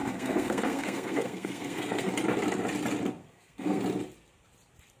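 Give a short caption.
Wooden chair legs scraping across a concrete floor as a child pushes the chair.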